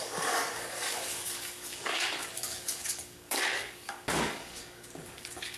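Painter's tape being handled and pressed on by hand: uneven rasping, rustling strokes, with two sharp knocks a little over halfway through, the second with a dull thud.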